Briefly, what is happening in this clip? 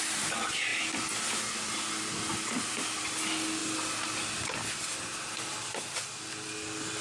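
Snap-on lid of a plastic storage tote being pried loose and lifted, with a few sharp plastic clicks late on over a steady hiss.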